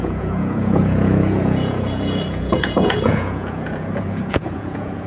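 A vehicle engine running steadily with a low hum, swelling over the first couple of seconds and then easing off. Over it come a few sharp metal clinks of steel gearbox gears and shaft parts being handled, the sharpest about four and a half seconds in.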